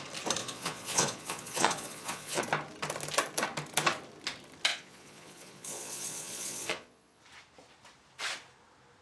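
Bicycle drivetrain turned by hand on a workstand: the chain runs over the Campagnolo rear derailleur, cassette and chainring with irregular clicking and rattling. It goes on for about seven seconds and then stops, leaving near quiet with one soft knock.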